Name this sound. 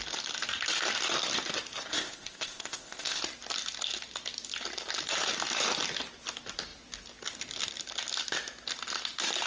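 card pack wrapper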